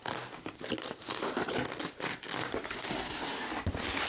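Cardboard shipping box being opened and its packing handled: a run of sharp crackles and scrapes, then a steadier crinkling rasp over the last second and a half.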